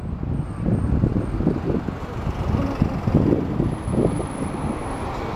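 Wind buffeting the microphone on the open top deck of a moving sightseeing bus, over road traffic noise, in uneven gusts.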